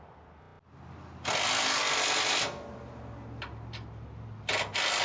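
Cordless drill run in loud bursts: one of about a second, then a short blip and another burst near the end.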